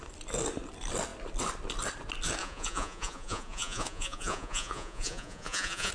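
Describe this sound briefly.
Close-miked crunching and chewing of Balaji potato chips, a fast run of crisp cracks and crackles.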